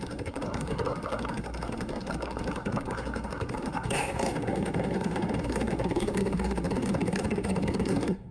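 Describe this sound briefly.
Decent espresso machine's pump running through an espresso extraction, a steady fast mechanical buzz and hum.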